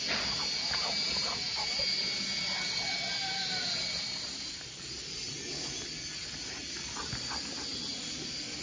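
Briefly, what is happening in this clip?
Indistinct, distant voices over a steady high-pitched hiss and a low rumble.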